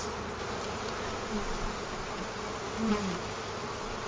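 Honeybees buzzing around an opened hive as a frame of bees is lifted out. A louder buzz swells and falls in pitch twice, about one and a half seconds in and again about three seconds in, as bees pass close.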